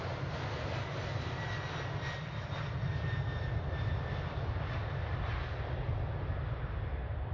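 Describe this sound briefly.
Boeing 767-300ER jet engines at takeoff thrust as the airliner rolls past and climbs away.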